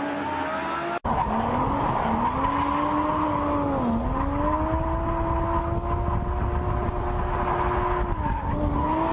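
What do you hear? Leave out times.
Sports car engine accelerating, its pitch climbing through the revs. After an abrupt cut it runs louder with a heavy low rumble.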